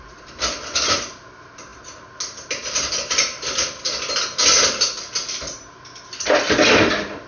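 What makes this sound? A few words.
dishes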